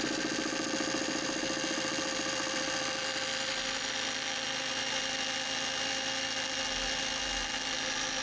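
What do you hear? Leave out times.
Homemade CNC mill with a single-insert face-milling cutter cutting a metal T-slot nut blank: a steady whine from the X2 mini mill spindle motor under a hissing, ringing cutting noise.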